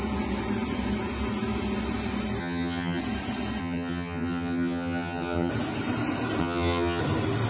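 Steady drone of jet engine and rushing air heard inside an F-16 fighter's cockpit, with a low hum underneath.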